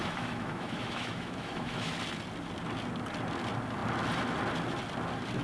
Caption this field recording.
Lorenzo Hurricane beating the window where i was sleeping at a frightening night.